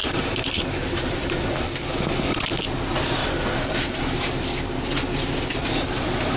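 Close-microphone ASMR sounds: soft swishing and a quick run of crisp clicks about two and a half seconds in, over a low steady hum.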